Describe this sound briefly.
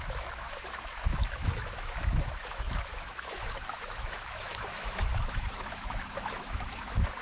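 Water swishing along the hull of a pedal-drive stand-up paddleboard moving across a lake, with irregular low thumps.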